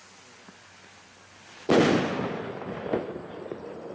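Firework rocket bursting overhead about two seconds in: a sharp bang with a long rolling echo, then a smaller pop about a second later as the stars spread.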